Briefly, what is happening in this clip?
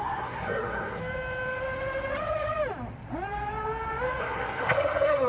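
RC jet boat's motor whining.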